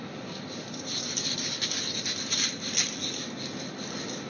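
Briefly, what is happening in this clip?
Rustling and rubbing noises.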